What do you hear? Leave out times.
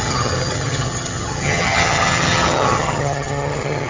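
Suzuki Jimny's engine revving as the 4x4 pushes through deep snow: a steady low running note.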